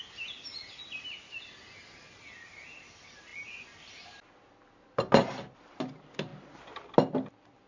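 Small birds chirping over a steady outdoor background. About halfway through this gives way to a few sharp scrapes and clinks of a table knife spreading jam on toast against a plate, the loudest two about two seconds apart.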